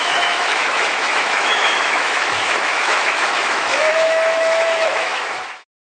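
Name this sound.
applause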